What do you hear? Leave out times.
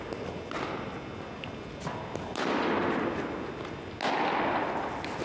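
Baseballs popping into catchers' mitts.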